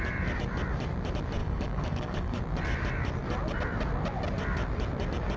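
Crows cawing: several short caws, some in pairs, over steady background noise with a fast, even ticking.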